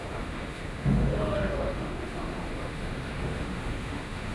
Walking in traditional markets, Traffic Sound, Hot weather
Sony PCM D50+ Soundman OKM II